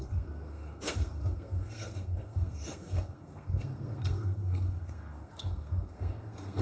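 A person chewing a mouthful of instant noodles close to the microphone, with wet mouth sounds and a scatter of short sharp clicks, the sharpest about a second in and another near the end.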